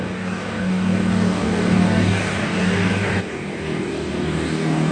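Motor vehicle engines running in street traffic, a steady engine hum. It changes abruptly about three and a half seconds in to another, similar engine hum.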